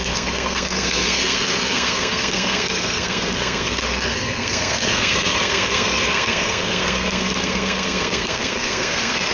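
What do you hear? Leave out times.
Vermicelli bonda batter deep-frying in hot oil in a steel kadai.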